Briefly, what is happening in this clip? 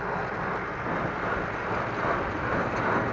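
Massey Ferguson 6150 tractor and Welger AP53 conventional small-square baler running in work.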